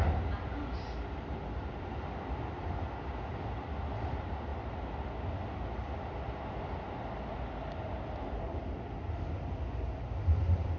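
Electric subway train running at speed, heard from inside the car: a steady low rumble with rail and wheel noise, swelling a little louder now and then.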